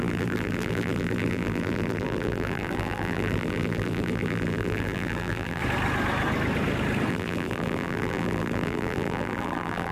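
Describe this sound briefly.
Kubota B2441 compact tractor's diesel engine running steadily under way.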